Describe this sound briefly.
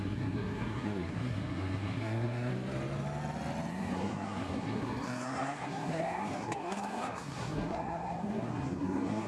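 Race car engines accelerating hard on a circuit, each climbing in pitch through a gear and dropping at the upshift, over and over, with cars passing by.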